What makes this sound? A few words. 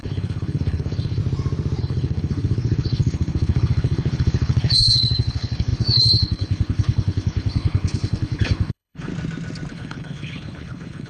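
engine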